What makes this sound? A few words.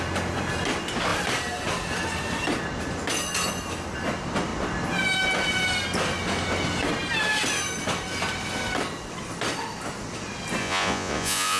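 passenger train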